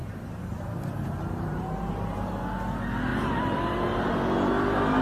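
Ram TRX's supercharged 6.2-litre V8 accelerating toward the listener, its engine note climbing steadily in pitch and growing louder.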